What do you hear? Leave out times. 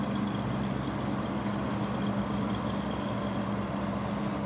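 Steady low drone of an engine or motor running at idle, unchanging throughout.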